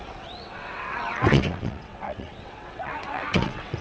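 Arena crowd yelling and jeering, with two sharp thuds from the wrestling ring about one and a half and three and a half seconds in, the first the loudest: blows and impacts landing during the match.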